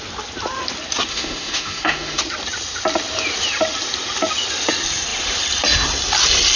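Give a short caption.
Chopped tomatoes and peppers tipped off a wooden board into a hot iron pan over charcoal, with a run of sharp knocks of a wooden spatula against the metal as the vegetables are stirred.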